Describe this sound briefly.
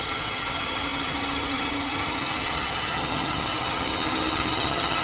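Electric hand mixer's motor whining as its beaters whip cream, the pitch rising steadily and the sound getting louder as the supply voltage is turned up.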